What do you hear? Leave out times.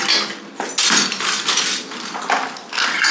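Bowls, pots and utensils clinking and clattering in scattered knocks.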